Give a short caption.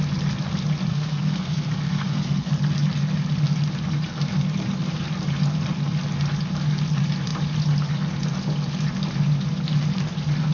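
Battered chicken pieces deep-frying in a commercial fryer, the oil bubbling and crackling without a break, over a steady low machine hum.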